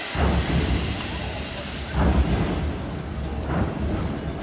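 Reconstructed Deutsche Reichsbahn class 03.10 express steam locomotive 03 1010, a three-cylinder engine, working slowly with three heavy exhaust beats about a second and a half apart over a low rumble, just after a loud steam hiss cuts off.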